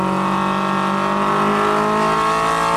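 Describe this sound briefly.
Mustang LX notchback ministock race car's engine heard from inside the cockpit at racing speed on an oval. The revs ease off and the pitch sinks into each turn.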